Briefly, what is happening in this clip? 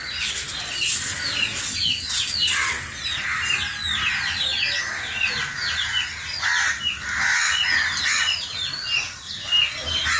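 Chicks peeping continually in quick, short, high chirps.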